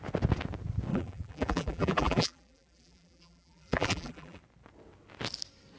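Handling noise: fingers rubbing and scraping against the handheld recording phone as it is moved around. There is a dense scratchy stretch over the first two and a half seconds, then two short scrapes later on.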